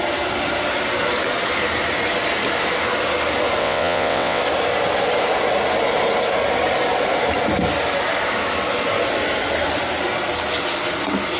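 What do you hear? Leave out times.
Steady whooshing noise, like air blowing, with a few light clicks of a fork against the plate.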